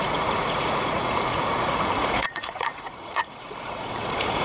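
Steady rush of fast river water. About halfway through come four sharp knocks within about a second, after which the rushing drops quieter and slowly builds back.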